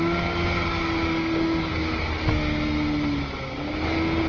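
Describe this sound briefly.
Jet boat engine driving a Hamilton water jet, running hard with its pitch rising and falling again and again as the throttle is worked up shallow river water, over a steady rush of water and wind.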